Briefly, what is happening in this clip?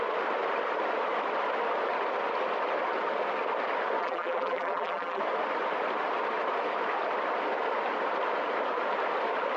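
Small, shallow forest stream flowing over its bed: a steady, even rush and babble of water that holds the same level throughout.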